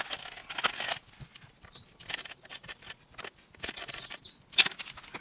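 Handling noise of work on an outdoor socket: scattered light clicks, knocks and rustles, with one sharper knock about four and a half seconds in.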